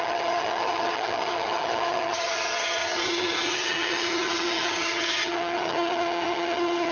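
Benchtop jointer running with a steady motor whine. From about two and a half to five and a half seconds in, a red cedar board is fed edge-down over the cutterhead, adding the hiss of the knives shaving the wood. Near the end the motor is switched off and winds down with a falling pitch.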